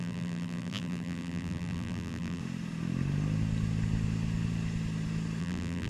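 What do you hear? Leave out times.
Off-road vehicle engine revving up and down as a 4x4 works its way up a muddy track.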